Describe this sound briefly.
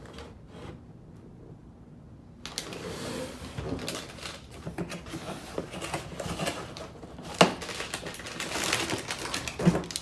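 White packing paper crinkling and rustling as it is handled and pulled off a wrapped vacuum wand.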